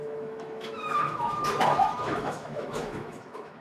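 The last chord of a nylon-string classical guitar rings and fades, then from about a second in the elevator's doors slide shut with squeaking and clattering, the sound dying away near the end.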